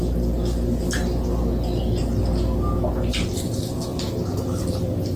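Close-up eating sounds of fried frog: wet, squishy chewing and mouth noises with a few sharp clicks as the fried pieces are pulled apart and bitten. A low hum underneath stops about halfway through.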